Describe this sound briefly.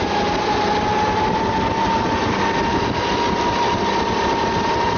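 Sodi rental kart's engine running flat out on track, its pitch rising and falling with speed through the corners.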